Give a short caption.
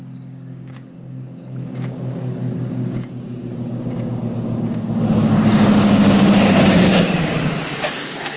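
Twin-engine piston aircraft on approach and landing.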